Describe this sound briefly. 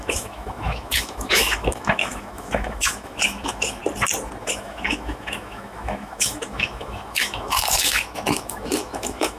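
Close-miked eating.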